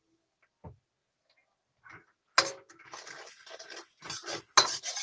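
Metal ladle clanking and scraping against a steel wok as chopped onions are stir-fried. It starts a little under two and a half seconds in, with two sharp clanks.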